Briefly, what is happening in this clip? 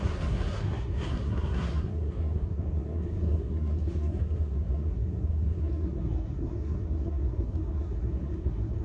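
Steady low rumble of a railjet passenger coach running at speed, heard from inside the coach, with a steady two-pitch hum and occasional light clicks.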